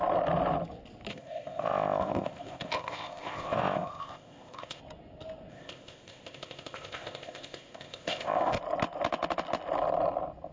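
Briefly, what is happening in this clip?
Paintball marker shots.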